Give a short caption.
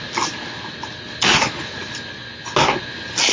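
A large cardboard box being opened by hand: several sharp, irregular cracks as its flaps are pulled back and bent, with scraping and rustling of cardboard in between.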